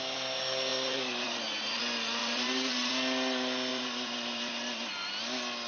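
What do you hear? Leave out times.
Electric motor and propeller of a radio-controlled 3D foam plane hovering nose-up (prop-hanging), running with a steady whine. The pitch dips briefly and climbs back several times as the throttle is worked to hold the hover.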